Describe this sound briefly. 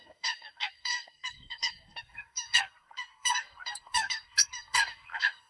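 Eurasian coots calling.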